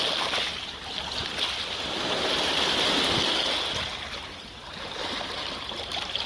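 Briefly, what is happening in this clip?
Small lake waves washing in over a shore of rounded pebbles.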